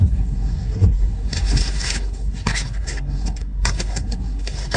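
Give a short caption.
A bite and chewing of a taco filled with crispy fried avocado.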